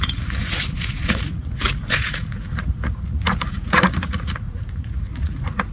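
Plastic bag in a bucket rustling and crinkling as a caught trout is handled into it, with scattered clicks and scuffs and one sharp knock about four seconds in, over a steady low rumble.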